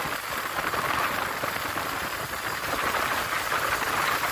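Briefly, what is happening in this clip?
Wind and road noise rushing past a camera held at the open side window of a moving semi-truck.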